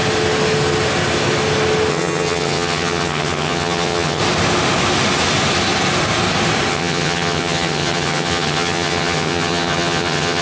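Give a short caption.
Boeing 737-8 MAX jet engines running at taxi idle: a steady engine rush with a held hum in two tones.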